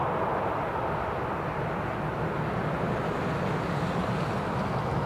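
Boeing 787-8's twin Rolls-Royce Trent 1000 turbofans at takeoff thrust, a steady even jet noise as the airliner climbs away just after liftoff.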